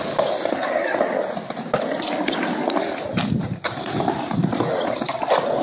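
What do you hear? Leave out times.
Skateboard wheels rolling on concrete ramps, a steady roar broken by scattered sharp clacks from the board.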